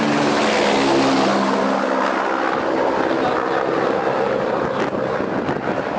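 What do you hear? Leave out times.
Helicopter flying low overhead.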